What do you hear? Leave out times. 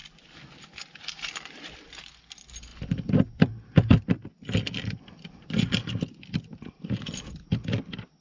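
A ring of keys jangling, with metal clicks from a key turning in a travel trailer's compartment lock.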